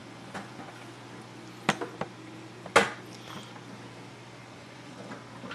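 A few sharp clicks and knocks of hard objects, a close pair about one and a half seconds in and the loudest about two and a half seconds in, over a steady low hum.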